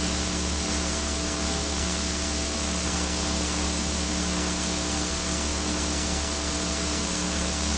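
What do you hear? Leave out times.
Steady electrical mains hum with a layer of hiss: noise from the recording equipment, with no arena sound coming through.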